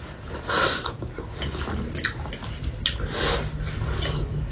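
A person eating spicy instant noodles: soft slurps and wet chewing, with a few short hissing breaths through the mouth.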